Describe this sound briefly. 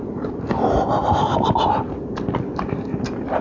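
Light clicks and scraping of a cooked king crab leg's shell as it is picked up and handled.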